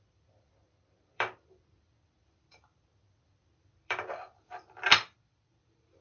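Metal spoon clinking against ceramic dishes while ground almonds are spooned onto a plate: a single clink, then a quick cluster of clinks a few seconds later, the loudest near the end.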